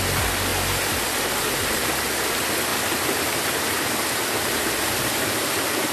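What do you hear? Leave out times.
Varciorog waterfall pouring down mossy rock ledges in a steady, loud rush of falling water.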